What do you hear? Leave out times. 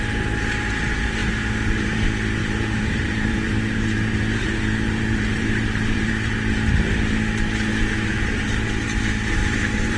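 Fishing trawler's diesel engine running steadily close by, with water rushing and splashing in its bow wave around the kayak.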